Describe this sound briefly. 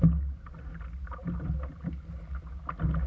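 Low wind rumble on the microphone and water sloshing against a plastic kayak hull, with many short sharp clicks and knocks as a trolling rod and reel are handled.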